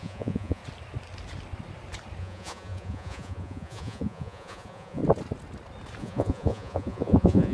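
Footsteps on gravel, with wind on the microphone making a steady low rumble.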